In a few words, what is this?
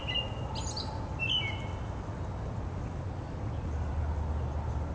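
bird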